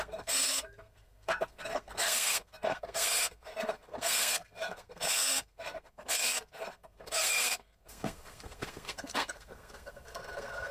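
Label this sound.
drill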